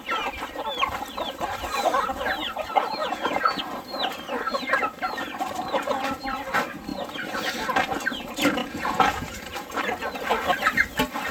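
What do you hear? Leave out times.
A flock of Cheonggye chickens (a Korean green-egg breed) clucking and calling in many short, overlapping calls.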